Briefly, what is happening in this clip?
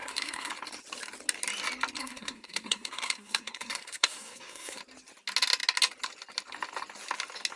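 Hand screwdriver turning screws into the plastic back panel of a Kent RO water purifier: a run of quick, irregular clicks and scrapes.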